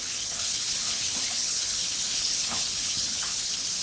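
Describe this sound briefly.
Sliced onions and vegetables sizzling steadily in a frying pan over a gas flame, with a few light clicks of a utensil against the pan.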